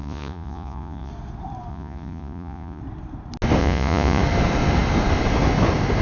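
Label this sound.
motorcycle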